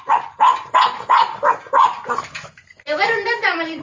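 A pug barking rapidly and sharply, about three barks a second, stopping about two and a half seconds in.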